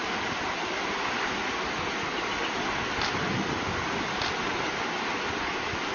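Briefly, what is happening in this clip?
Steady rushing noise of flowing river water and wind on the microphone, with a low rumble.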